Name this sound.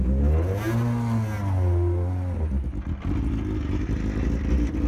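racing car engine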